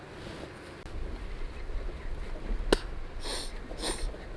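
Two quick sniffs about half a second apart, after a sharp click about three seconds in, over a low steady rumble.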